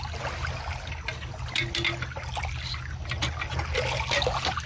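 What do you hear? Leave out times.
Small waves lapping against a pebbly lakeshore, with scattered clicks and rustles as folding camp furniture is set up and sat in.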